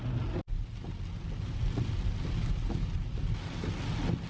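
Steady low rumble of a car driving on a wet road in heavy rain, heard from inside the cabin, with the hiss of rain and spray on the car. The sound cuts out for an instant about half a second in.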